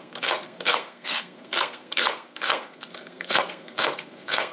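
Kitchen knife slicing a welsh onion into thin rings on a cutting board: a steady run of crisp chops, about two a second.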